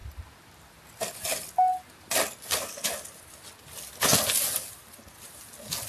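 Dry grass, twigs and leaves rustling in short, irregular bursts as a cat moves and paws through the undergrowth, the loudest burst about four and a half seconds in. A brief faint chirp sounds about one and a half seconds in.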